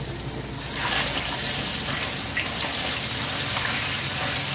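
Fish frying in hot oil in a wok: a steady sizzle that gets louder about a second in, as fried pieces are lifted with metal tongs.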